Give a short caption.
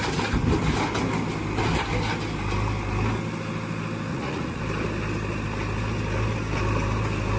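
Heavy-machine engine running steadily.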